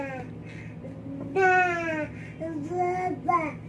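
A one-year-old toddler singing out loud without words: long drawn-out notes that slide down in pitch, then a few shorter wavering notes near the end.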